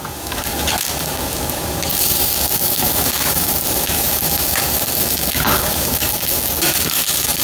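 Chopped chicken and diced onion sizzling in a cast-iron skillet, the sizzle growing louder about one and a half seconds in. A spatula stirs through the food, knocking and scraping against the pan several times.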